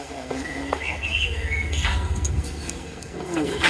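Small birds chirping in short twittering phrases, over a low wind rumble on the microphone, with two sharp knocks, one about two seconds in and one near the end.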